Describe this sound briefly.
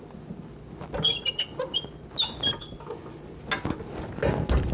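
Irregular metallic clicks, clinks and knocks as the tailstock of a small wood lathe is handled and adjusted by hand.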